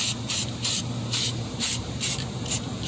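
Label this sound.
spray can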